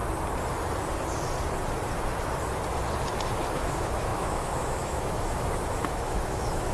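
Open-field outdoor ambience: a steady low rumble and hiss, with faint, brief high bird chirps now and then.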